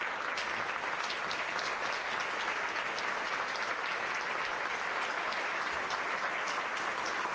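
Theatre audience applauding steadily, a dense mass of hand claps, as the cast takes its curtain-call bow at the end of a play.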